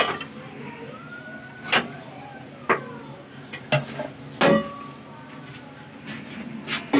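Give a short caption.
A metal serving spoon clinking and scraping against a metal cooking pot and a plate as rice is dished out. About a dozen sharp, irregular clinks.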